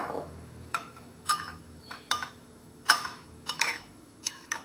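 Metal spoon clinking against a ceramic bowl while stirring a fish-sauce dipping sauce: a dozen or so irregular light taps, opening with one louder knock.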